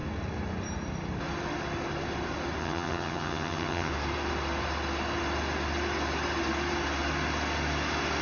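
Busy street traffic, with a truck's engine running close by in a steady low hum alongside buses and other vehicles.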